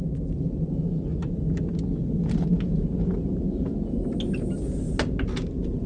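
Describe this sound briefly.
Low, steady rumble from the sky with a hum in it, of unknown origin; the recordist says it can't be a plane.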